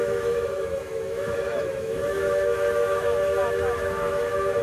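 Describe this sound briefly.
Chime steam whistle on a narrow-gauge steam locomotive blowing one long, steady blast.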